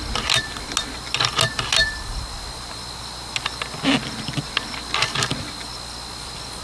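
Bolt of a Browning X-Bolt rifle being worked by hand: five sharp metallic clicks in the first two seconds as a cartridge is chambered and the bolt closed, then a few softer clicks and taps. A steady high insect trill runs underneath.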